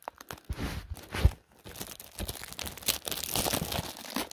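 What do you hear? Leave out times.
Packaging being handled close to the microphone.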